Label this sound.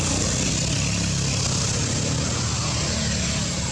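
vehicle engine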